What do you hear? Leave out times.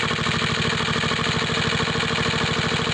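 Small single-cylinder air-cooled engine of a belt-driven water-pump rig running steadily on a cold start. The engine has a leaking head gasket and has lost some compression.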